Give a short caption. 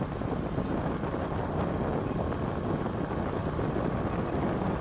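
Wind buffeting the microphone on a moving motorcycle.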